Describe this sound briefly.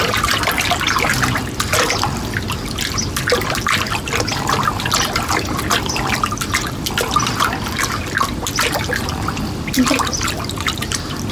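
Light splashing and dripping of pool water as a pug paddles its front legs in a shallow portable pool while being held up, many small irregular splashes.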